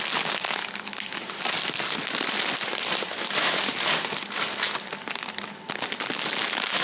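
Clear plastic wrapping crinkling in irregular bursts as it is handled and pulled around a squishy toy, with a sharp crackle about one and a half seconds in.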